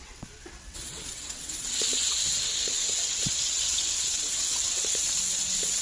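Raw chicken pieces sizzling as they drop into hot oil and fried spice paste in a kadai. The hiss starts about a second in, turns much louder a second later, holds steady, and stops abruptly near the end.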